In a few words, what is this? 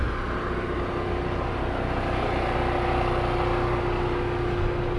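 machine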